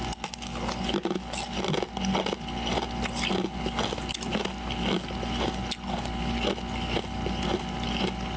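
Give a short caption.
Powdery freezer frost crunching as it is bitten and chewed, many crisp irregular crunches.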